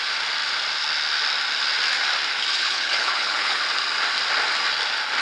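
Steady rushing hiss of a motorcycle travelling along a wet, muddy dirt road in the rain: tyre spray and air noise, with no clear engine note.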